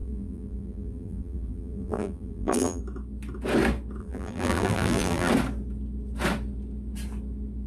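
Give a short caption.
Metal tools and engine parts handled on a workbench.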